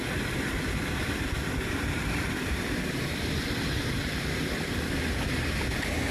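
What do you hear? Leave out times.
Wind buffeting the microphone outdoors: a steady rumbling hiss, with one faint click late on.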